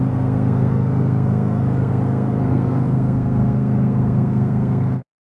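Motorboat engine running at a steady speed with water and wind noise, then the sound cuts off suddenly about four and a half seconds in.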